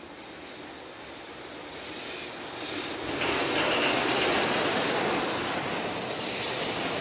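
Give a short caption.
EH500 electric locomotive hauling a long freight train of container wagons past.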